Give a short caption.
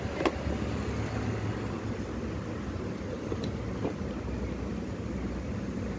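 Low rumble of motor-vehicle traffic running nearby.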